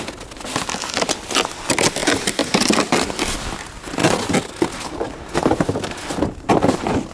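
Footsteps crunching on snow and ice, an uneven series of crackling crunches.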